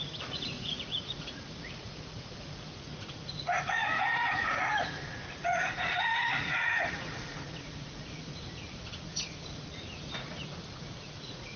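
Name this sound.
rooster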